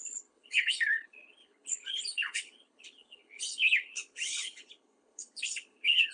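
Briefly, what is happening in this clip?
Gray catbird singing: a long, rambling run of varied squeaky, slurred phrases.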